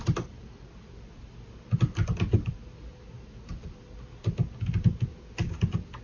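Several short bursts of computer keyboard typing, clusters of key clicks with quiet gaps between them: one right at the start, one about two seconds in, and a longer run near the end.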